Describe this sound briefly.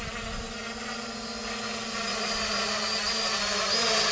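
Holybro X500 V2 quadcopter's four brushless motors and propellers humming as it descends to land, growing louder as it comes down, the pitch wavering as the flight controller adjusts the motors.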